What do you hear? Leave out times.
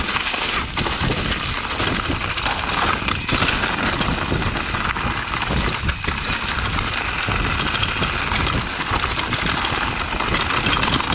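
Full-suspension trail bike riding fast down rocky singletrack: the tyres rumble over dirt and rocks, the frame and parts rattle and knock, and wind rushes over the microphone.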